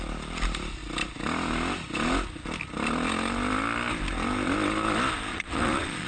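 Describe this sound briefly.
Off-road motorcycle engine revving up and falling back over and over as the bike is ridden along a woods trail, with occasional sharp knocks and rattles from the bike over rough ground.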